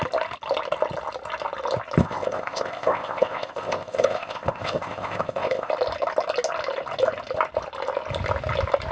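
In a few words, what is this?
water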